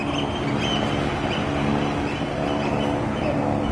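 A steady low engine hum, with short high chirps repeating over it about once or twice a second.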